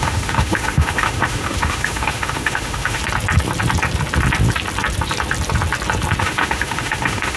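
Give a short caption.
Pot of pork sinigang boiling: the broth bubbles with a dense, irregular crackle of small pops. Occasional low thumps sound through it.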